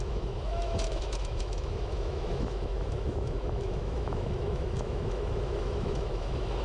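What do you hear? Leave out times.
Steady wind noise buffeting the microphone of a GoPro on a moving bicycle, mixed with the low rumble of the ride over the road.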